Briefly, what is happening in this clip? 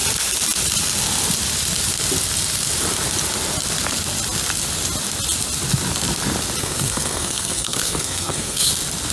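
Meat sizzling over a campfire.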